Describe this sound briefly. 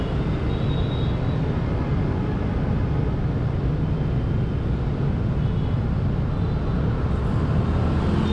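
Onboard sound of a motorbike riding through dense city traffic: a steady low rumble of wind on the microphone, engine and road noise, mixed with surrounding motorbikes and cars.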